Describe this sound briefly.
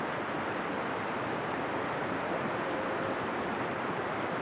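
Shallow, fast-flowing river rushing over rocks: a steady, even rush of white water.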